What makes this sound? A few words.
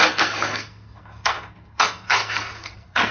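power driver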